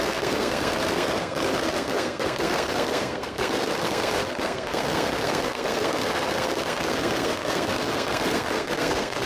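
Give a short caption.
Rows of firecracker strings laid along a road going off together: a dense, unbroken rattle of rapid bangs at a steady, loud level.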